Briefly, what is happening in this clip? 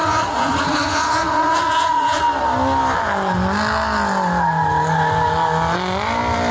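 Small Smart car doing donuts: its engine revs up and down again and again while the rear tyres squeal steadily against the tarmac.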